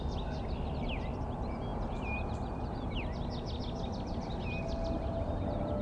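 Several songbirds chirping and singing, with quick repeated high chirps and a few downward-sliding whistled notes, over a steady low outdoor rumble.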